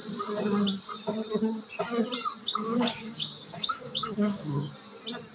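Honeybees buzzing as they fly in and out of a tree-hollow nest entrance, the buzz swelling and fading as single bees pass close. A run of short, evenly repeated chirps, about three a second, comes in from about two seconds in over a thin steady high tone.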